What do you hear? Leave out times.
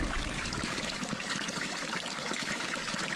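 Spring water running steadily out of a plastic pipe and splashing onto stones, a continuous trickling, splashing sound.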